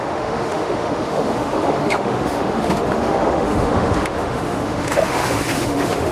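Wind rushing over the microphone and choppy water splashing along the side of a boat, a steady noise with a few faint clicks.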